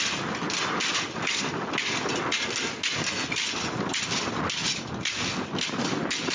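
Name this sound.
windmill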